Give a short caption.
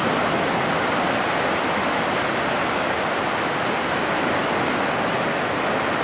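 Ocean surf breaking and washing up the shallows in a steady, even rush of white noise.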